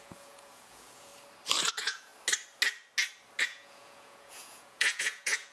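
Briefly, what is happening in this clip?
A baby's odd laugh.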